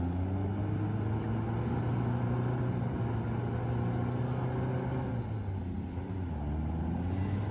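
Ford M151A2 jeep engine held at high revs under heavy load as it strains against a tow chain, dipping briefly about five seconds in and then climbing back.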